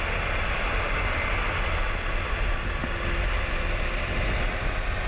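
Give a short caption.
Wind buffeting the microphone on a moving sport motorcycle, with the bike's engine running underneath, its pitch rising and falling as the rider speeds up and slows.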